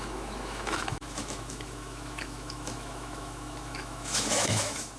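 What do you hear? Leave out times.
A cat scuffing and rustling against a cardboard box as it pushes its way in.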